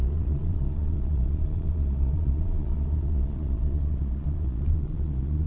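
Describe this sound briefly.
Low rumble of road and engine noise inside a slowly driving car's cabin.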